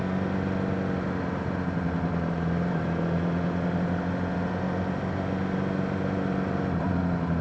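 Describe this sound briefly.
Suzuki GSX-R600 sports motorcycle's inline-four engine running at low riding speed.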